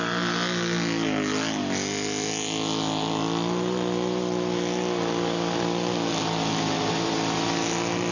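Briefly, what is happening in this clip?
ATV engines running hard at high revs through deep mud.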